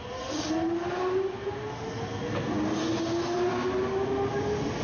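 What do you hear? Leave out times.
Nankai 2000 series train's Hitachi GTO VVVF inverter and traction motors whining.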